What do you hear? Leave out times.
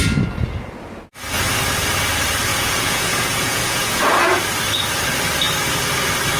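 Edge of a steel axe pattern being ground on a small belt-driven abrasive wheel.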